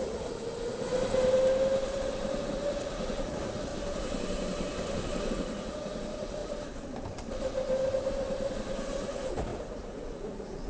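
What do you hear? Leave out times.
Electric go-kart motor whining, its pitch dipping and climbing again several times as the kart slows for corners and speeds up out of them, over a rush of tyre and chassis noise.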